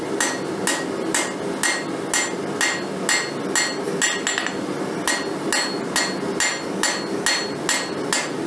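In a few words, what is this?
hammer on anvil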